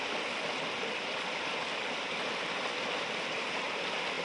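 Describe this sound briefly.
Shallow, muddy river rushing and splashing over rocks in small rapids, a steady unbroken rush of water.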